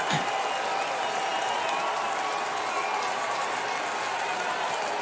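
Baseball stadium crowd cheering and applauding as a steady din after a go-ahead grand slam.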